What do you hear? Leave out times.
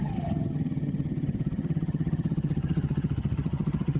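Mutt Hilts 125's single-cylinder four-stroke engine running at low speed, with the revs rising and falling a few times.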